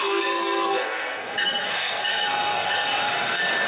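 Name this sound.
train horn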